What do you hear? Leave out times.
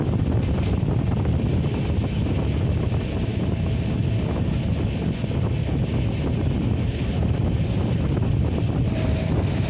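Passenger coaches of a diesel-hauled train running at speed, with a continuous rumble of wheels on rails and wind rushing past the open window.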